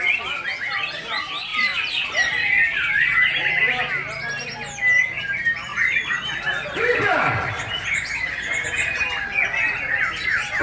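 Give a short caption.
Several caged competition songbirds sing at once, a dense, continuous chorus of rapid whistles, trills and chirps.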